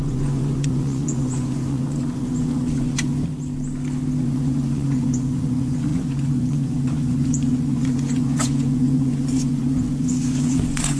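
Steady low hum of a bow-mounted electric trolling motor running, with a few light clicks over it.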